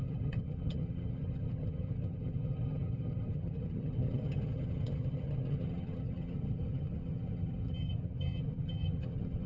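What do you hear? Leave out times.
John Deere 9770 combine running steadily under load while harvesting corn, heard from inside the cab as a constant engine and machinery drone.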